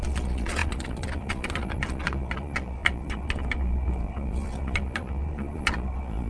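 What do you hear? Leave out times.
Irregular small plastic clicks and taps as the bottle is handled and fitted to a handheld nano atomizer disinfectant spray gun.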